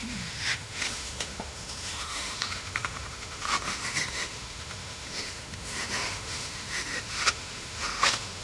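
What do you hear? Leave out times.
Thin bamboo stick digging into and scraping the flesh of a halved watermelon: a string of irregular short scrapes and clicks.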